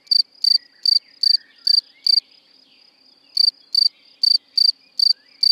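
Field cricket chirping: a string of short, high-pitched chirps, about two and a half a second, made by rubbing its wings together. The chirping breaks off for about a second in the middle, then resumes.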